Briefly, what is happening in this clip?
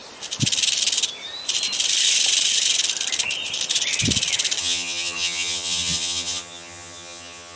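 Rattlesnake shaking its raised tail rattle.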